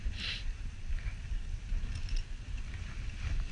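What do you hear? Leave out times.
Dog sled gliding over snow behind a running husky team: a steady rumble and hiss of the runners and wind on the microphone.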